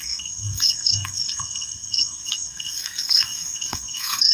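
Steady chorus of crickets and other insects, a thin high continuous trill, with a short higher chirp about once a second. A single sharp click sounds near the end.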